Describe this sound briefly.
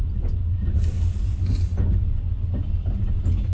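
Passenger train running, heard from inside the carriage.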